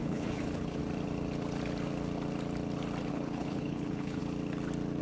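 A motor hums steadily with an even low drone, over splashing from farmed fish crowding and breaking the surface in a net cage.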